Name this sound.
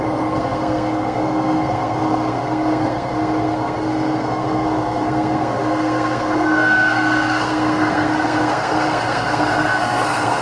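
bandsaw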